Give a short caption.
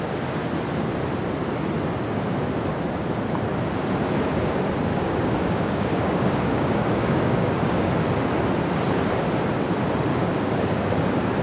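Ocean surf.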